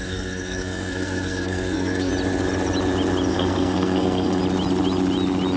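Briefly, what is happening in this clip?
Birds and insects chirping.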